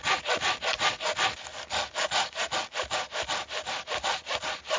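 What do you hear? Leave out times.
Silky Gomboy 240 folding hand saw cutting through a log with quick, steady back-and-forth strokes.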